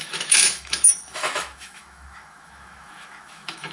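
Steel parts of a threaded-rod bush press (washers, nuts and the bush on studding) clinking together as they are loaded up: a few sharp metallic clinks with a short ring in the first two seconds, then a faint knock near the end.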